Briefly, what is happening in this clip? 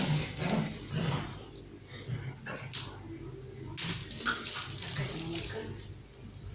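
A small dog's sounds as it moves about on a tiled floor.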